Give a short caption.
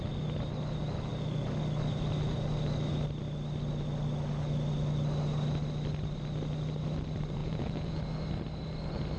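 Motorcycle riding at a steady cruise: its engine running with a steady low note that eases off briefly now and then, under a constant wash of wind and tyre noise.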